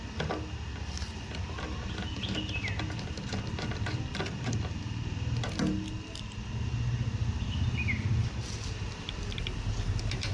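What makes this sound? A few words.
vehicle engine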